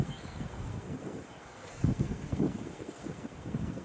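Wind buffeting the microphone over sea water washing against shoreline rocks, with stronger gusts about two seconds in.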